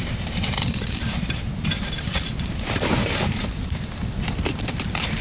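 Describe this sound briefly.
Knife shaving a stick of firewood into thin curls for kindling.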